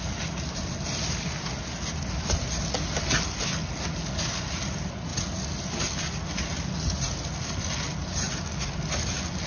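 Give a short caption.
Light, irregular taps of soft sugar-coated chiffon cake pieces being set down one by one on a metal baking tray, over a steady low hum.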